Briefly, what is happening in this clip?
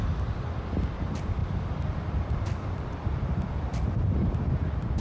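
Outdoor city background.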